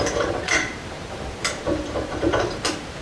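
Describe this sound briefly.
Vise grips working a torch-heated nut and seized stud held in a bench vise: irregular metal clicks, scraping and short squeaks as the threads are turned and loosened.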